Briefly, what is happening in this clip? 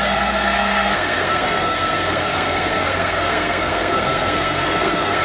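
Steady whir of machine-shop machinery such as a metal lathe running, a constant noise with a few fixed tones. The noise changes abruptly a few times.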